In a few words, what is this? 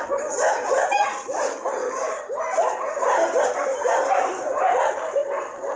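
dogs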